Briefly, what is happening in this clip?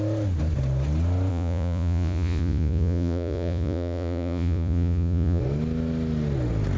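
MG Metro 6R4's 3.0-litre V6 rally engine idling and being blipped again and again, the revs rising and falling with each blip. The first blips are small.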